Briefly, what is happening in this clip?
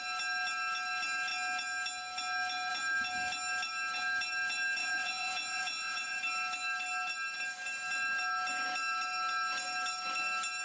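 2-8-0 Consolidation steam locomotive #610 hissing steam, with several steady high tones held over the hiss throughout.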